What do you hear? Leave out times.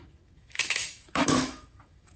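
Wire cutters trimming and stripping thin hookup wire at a workbench.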